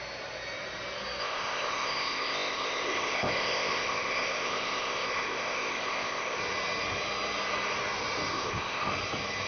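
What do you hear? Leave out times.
Handheld electric mixer running on speed 1, its beaters whirring through mango pulp, yogurt and milk in a bowl.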